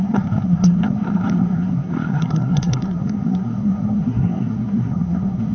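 Steady low rumble of a bicycle rolling along a path, heard from a camera mounted on the bike, with sharp clicks and rattles about half a second in and a short cluster of them around three seconds.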